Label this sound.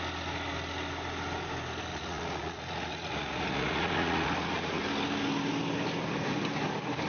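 tractor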